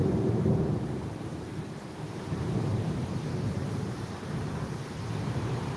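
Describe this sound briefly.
Rolling thunder rumbling over steady rainfall.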